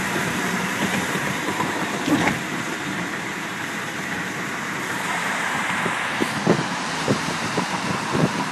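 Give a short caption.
Road noise heard from inside a moving car in traffic: a steady rush of tyres and engine.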